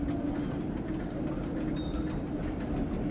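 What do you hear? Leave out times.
1960 Bern standard streetcar running on its tracks, heard from the cab: a steady hum from the motors and gearing with the rattle of the old car body.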